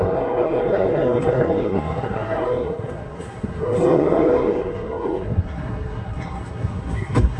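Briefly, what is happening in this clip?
Amtrak train horn sounding four blasts, three long and a last short one, over the rumble of a diesel train rolling through the yard.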